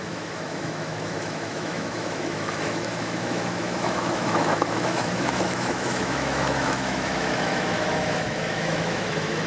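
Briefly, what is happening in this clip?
Toyota four-wheel-drive trucks driving through a shallow river: engines running under the rush and splash of water around the wheels, with wind noise on the microphone.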